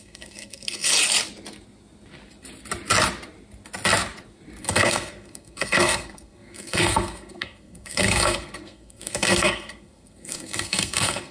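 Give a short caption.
First a few quieter rustles as the onion's papery skin is peeled off.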